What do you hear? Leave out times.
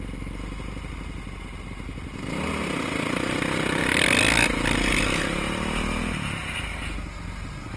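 Motorcycle engine heard from the bike, with wind on the microphone.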